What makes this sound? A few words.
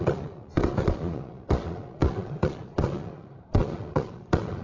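fireworks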